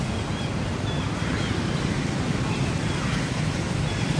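Steady outdoor background rumble, like wind on the microphone, with a few faint short high chirps scattered through it.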